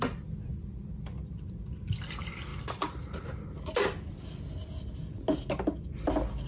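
Light plastic clicks and knocks as a Mr. Coffee single-serve coffee maker and paper cups are handled and a cup is set on the drip tray, with a soft rustle between about two and three seconds in. The loudest click comes a little before four seconds in.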